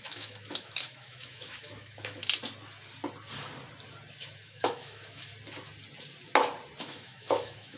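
A spoon stirring thick gram-flour pakora batter in a stainless steel bowl: irregular scraping and clinking against the bowl, with sharper knocks about four and a half, six and seven seconds in.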